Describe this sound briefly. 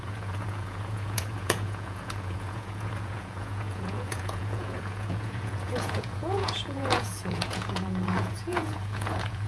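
Mussels bubbling in a pan of wine sauce.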